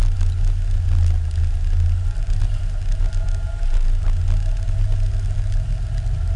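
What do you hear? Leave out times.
Jeep Grand Cherokee ZJ driving on a snow-covered road, a steady low rumble of engine and road noise, heard from a camera mounted outside at the side mirror.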